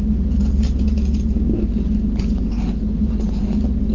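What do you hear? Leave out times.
Close-up crunching and chewing of crushed ice.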